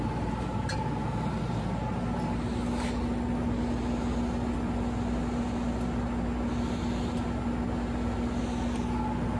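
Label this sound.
machine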